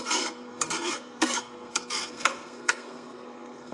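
Metal spoon stirring beef mince in an aluminium pot, scraping and knocking against the sides and bottom in irregular strokes. There are about six strokes in the first three seconds, then it goes quieter, over a steady low hum.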